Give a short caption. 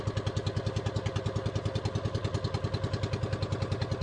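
Small inboard engine of a motorized outrigger boat (bangka) running steadily underway, with a fast even pulse.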